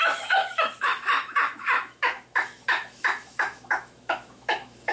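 A person laughing hard in a long run of rhythmic 'ha-ha' bursts, about three a second, loudest at the start and tapering slightly.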